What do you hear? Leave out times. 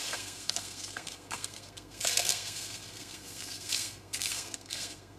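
Crisp, freshly baked phyllo pastry squares being stirred and turned on a metal sheet pan.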